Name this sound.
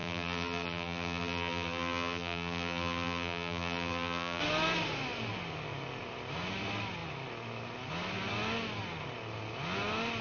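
nitro engine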